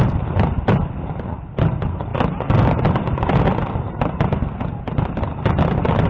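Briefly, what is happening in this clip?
Fireworks display with aerial shells bursting in a dense barrage, many bangs and crackles in quick succession.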